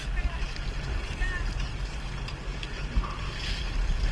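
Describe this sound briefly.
Boat engine rumbling low and steady, with wind on the microphone.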